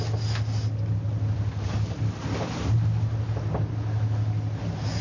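Sportfishing boat's engines running with a steady low drone, wind buffeting the microphone.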